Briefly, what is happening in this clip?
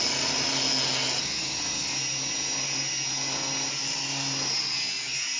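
Clicks, knocks and rubbing as tools and metal parts are handled on a workbench.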